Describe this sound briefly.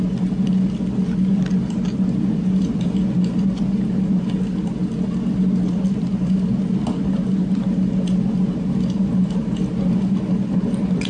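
Steady low hum of an added background ambient track, unchanging throughout, with a few faint sharp clicks here and there.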